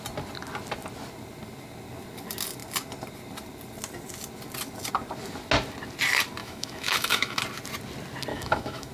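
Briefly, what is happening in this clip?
Green plantain being peeled with a kitchen knife: faint, scattered scraping and tearing as the blade slides under the thick skin and the peel is pulled away.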